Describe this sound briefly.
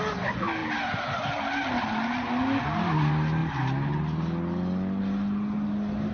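Drift cars' engines revving hard, the pitch rising and falling again and again with the throttle, over steady tyre screech as the cars slide sideways through the bends.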